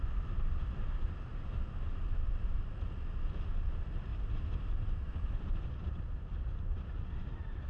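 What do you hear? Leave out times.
Heavy wind rumble on a helmet-mounted action camera's microphone while riding a Suzuki GZ150 motorcycle, with the bike's single-cylinder engine running steadily underneath.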